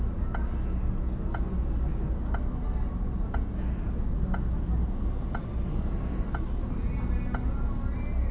slovenska cesta, ljubljana - traffic signals